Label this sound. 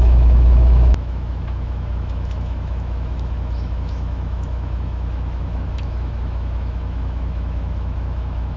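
boat engine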